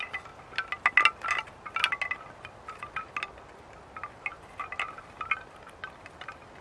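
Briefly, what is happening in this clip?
Homemade bamboo wind chimes knocking together in the wind, each strike with a short ringing tone.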